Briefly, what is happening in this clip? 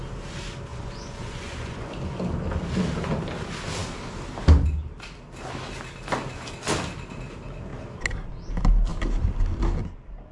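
A hard-shell rolling suitcase being moved across a wooden floor.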